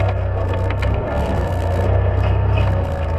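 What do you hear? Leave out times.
Side-by-side UTV engine running as the machine drives along a dirt trail, its engine note rising and falling a little with the throttle. Tyres crunch over dirt and gravel, with scattered knocks and rattles from the chassis.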